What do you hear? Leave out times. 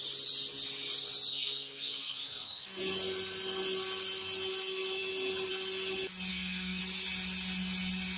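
Small belt grinder running.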